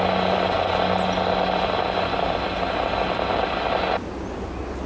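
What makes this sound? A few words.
train horn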